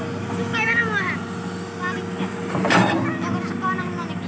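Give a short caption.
Hitachi Zaxis 210LCH hydraulic excavator running steadily as it digs soil with its bucket.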